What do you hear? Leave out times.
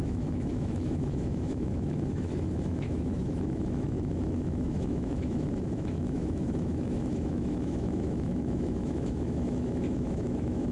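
Cabin noise of a Dash 8 turboprop airliner landing and rolling out on a wet runway: the engines and propellers make a loud, steady drone.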